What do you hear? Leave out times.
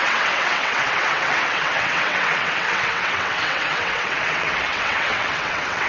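Audience applauding.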